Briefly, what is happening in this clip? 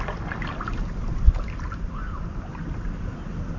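Kayak paddling on a lake: paddle blades dipping and water trickling and splashing around the boat.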